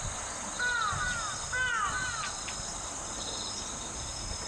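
A bird calling in two quick runs of short arched calls, about a second in and again about two seconds in, over the steady chirring of insects.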